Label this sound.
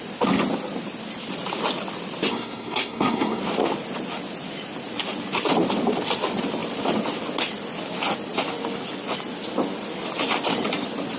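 fruit bunches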